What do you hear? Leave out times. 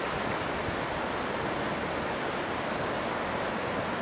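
Ocean surf breaking and washing in, an even, unbroken hiss of water.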